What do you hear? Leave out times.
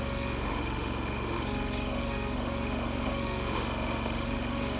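Ariens Grand Sierra lawn tractor engine running steadily while the tractor pushes snow with a front plow blade.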